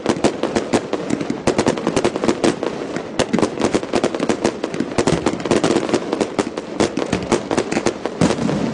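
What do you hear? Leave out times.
Aerial fireworks display.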